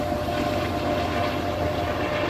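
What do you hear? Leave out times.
Loaded coal train rolling past: hopper car wheels rumbling on the rails along with the diesel locomotives, with a steady whining tone over the rumble.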